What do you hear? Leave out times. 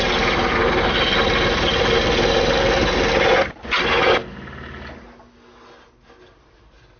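Scroll saw with a reverse-tooth blade cutting through a thick pine block: a loud, dense, steady saw noise.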